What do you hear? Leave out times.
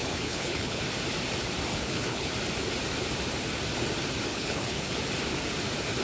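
Small waterfall cascading over rocks into a stream: a loud, steady, unbroken rush of water.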